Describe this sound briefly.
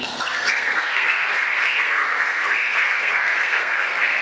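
Audience applauding: dense, steady clapping that starts abruptly and holds at an even level.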